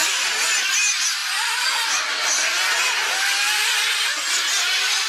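Several 1/8-scale nitro RC buggy engines racing, their high-pitched buzz rising and falling as they rev up and back off through the track.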